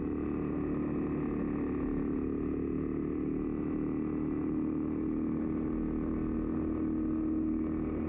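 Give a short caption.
Honda CB300F's single-cylinder engine running steadily while riding.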